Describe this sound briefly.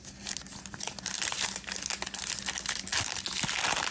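A foil trading-card pack wrapper being torn open and crinkled by hand.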